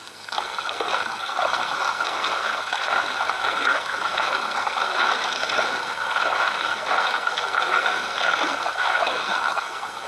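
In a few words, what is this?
water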